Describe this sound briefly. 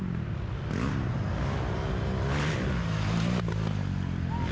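Racing ATV engines revving hard, more than one at once, their pitch rising and falling again and again.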